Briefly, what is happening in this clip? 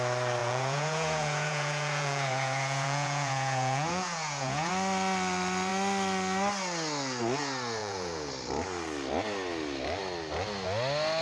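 Two-stroke chainsaw cutting into a log, running at high revs with its pitch sagging and recovering over and over as the chain bites and the throttle is eased.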